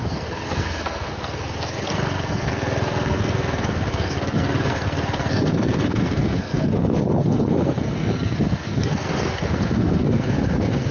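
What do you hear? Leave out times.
Motorcycle engine running while riding along a bumpy dirt track, with a rumbling noise that rises and falls throughout.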